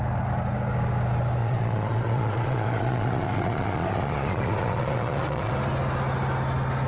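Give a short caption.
A vehicle engine running loud and close.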